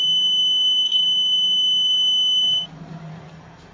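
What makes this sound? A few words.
buzzer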